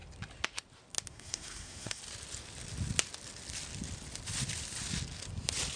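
Plastic wrapping crinkling and rustling as a thin flatbread is unwrapped and pulled out, with a long rush of crinkling about four seconds in. Sharp crackles from the wood campfire pop through it.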